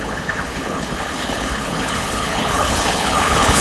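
Thameslink Class 700 electric multiple unit approaching along the track, its running noise growing steadily louder as it nears.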